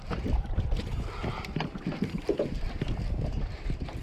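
Wind buffeting the microphone in a low rumble, over water noise around a small jon boat, with a few sharp clicks.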